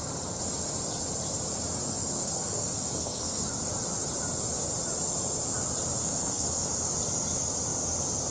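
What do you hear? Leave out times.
Steady, high-pitched drone of a summer cicada chorus.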